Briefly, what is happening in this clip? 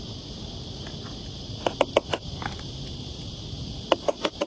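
Sharp clicks and knocks in three quick clusters of four or five, as an air-conditioner fan motor with its fan blade attached is handled and turned over, over a steady high hiss.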